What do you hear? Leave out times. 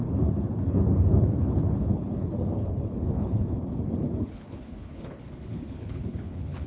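Thunder rumbling.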